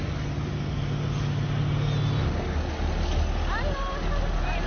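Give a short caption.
Road traffic passing close by: a motorcycle's engine.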